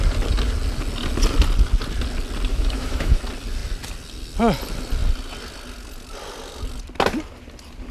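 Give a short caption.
Niner Jet 9 RDO full-suspension mountain bike ridden over a dirt singletrack, with tyre rumble, wind on the microphone and scattered knocks and rattles from the bike over bumps.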